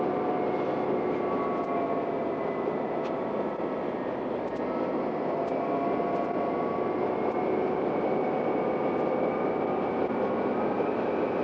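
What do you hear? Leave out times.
Diesel railcar running, heard from inside the car.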